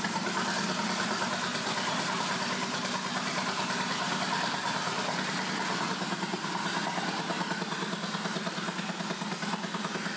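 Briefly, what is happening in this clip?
2004 Kawasaki VN1600 Mean Streak's V-twin engine idling steadily through aftermarket exhaust pipes.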